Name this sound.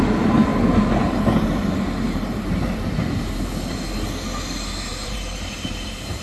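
train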